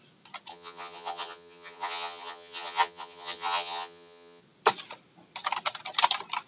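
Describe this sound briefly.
Typing on a computer keyboard.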